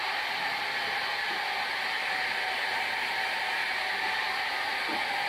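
Hand-held hair dryer blowing at close range: a loud, steady rush of air with a faint whine, cutting in at full strength at the start.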